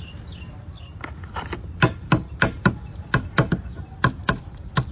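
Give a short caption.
Boiled duck eggs being knocked against a wooden board to crack their shells.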